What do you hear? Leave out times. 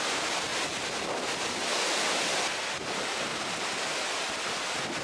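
Loud, steady rushing of tropical-storm wind and surf, with wind buffeting the microphone. The noise shifts abruptly a few times.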